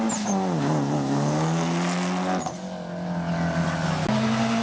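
A Mitsubishi Lancer Evolution's engine revving hard as the car accelerates away. The pitch climbs, drops back and climbs again through gear changes, with a sharp break a little after halfway.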